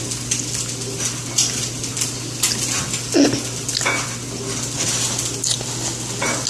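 Small eating noises at a table: chewing, scattered light clicks and ticks, and a paper napkin rustling near the end. About three and a half seconds in comes one short falling vocal sound, over a steady low hum.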